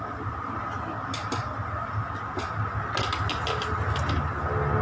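Portable sewing machine being set down and handled on a table: a series of light clicks and knocks, most of them together about three seconds in, over a steady low hum.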